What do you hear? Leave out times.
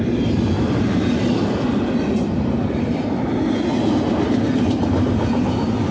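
Double-stack intermodal freight cars rolling past at speed: a loud, steady rumble of steel wheels on rail with clickety-clack from the wheels.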